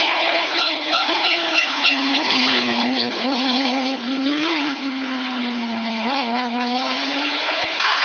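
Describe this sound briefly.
Rally cars driven hard on a tarmac stage, their engines revving up and dropping back again and again as they brake, shift gear and accelerate through the bends, loud and close.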